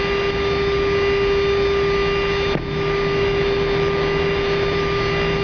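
Flight-deck noise of a Boeing jet airliner on its takeoff roll with its engines at takeoff thrust: a loud, steady rush with a steady hum running through it. A brief knock comes about two and a half seconds in.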